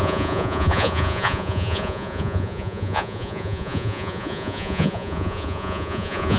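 Crawfish boat's motor idling steadily, with about five short knocks and rattles from crawfish traps being handled in the metal boat.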